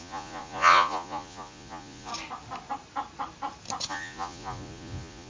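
Chickens clucking in a rapid run of short calls, with a louder squawk about half a second in. A sharp click comes right at the start.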